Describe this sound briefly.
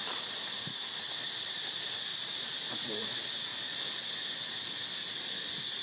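Steady, high-pitched insect chorus, continuous and unchanging in level.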